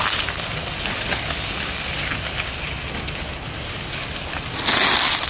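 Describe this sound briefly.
Dry fallen leaves rustling and crackling, with a few louder crunches.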